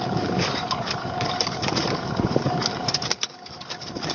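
Small boat's outboard motor idling with a steady hum that dips briefly near the end, over scattered clicks and knocks from a netted lobster pot being handled at the boat's side.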